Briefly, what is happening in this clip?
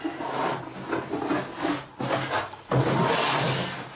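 Cardboard rustling and scraping as packing pieces are pulled out of a large shipping carton and tossed aside, in uneven swells.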